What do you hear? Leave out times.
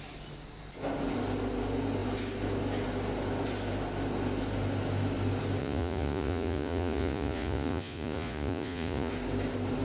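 Brake-shoe lining machine running steadily: an electric motor hum with a harsh grinding hiss as motorcycle brake shoes pass through on a chain conveyor.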